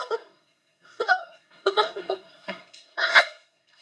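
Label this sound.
bubble blower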